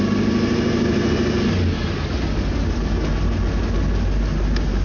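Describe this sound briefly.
Pro Street Chevy Nova's engine running loud and deep at low cruising speed. Its note steps between a lower and a higher pitch a few times as the throttle changes.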